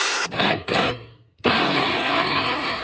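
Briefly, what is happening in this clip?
Cordless drill boring into a wooden tabletop in a few short runs, its motor whining steadily.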